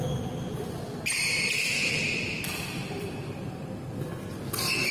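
Badminton rackets hitting the shuttlecock during a rally: two hard, sharp hits, one about a second in and one near the end, each ringing and fading through the large hall, with a couple of lighter hits between.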